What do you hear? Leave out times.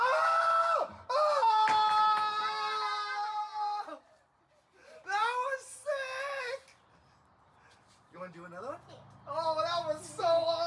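A single sharp click.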